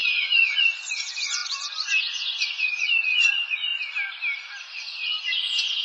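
Many birds chirping together in a dense, continuous chorus of quick, mostly falling chirps.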